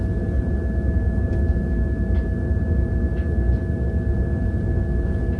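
Steady low room hum with a faint steady high whine above it, and a few faint soft ticks scattered through.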